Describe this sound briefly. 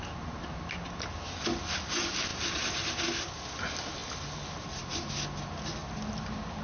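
Hands rubbing sawdust into holes in a spalted oak bowl blank and working a CA glue bottle against the wood.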